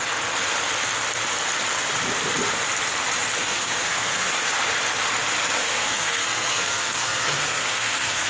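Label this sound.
bubbling curry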